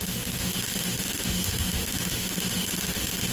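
The toy forklift's electric motor and plastic gear train are running with rapid, regular clicking over a steady hum. The clicking comes from a gray 20-tooth gear whose hole is too big, so it loses mesh with the next gear.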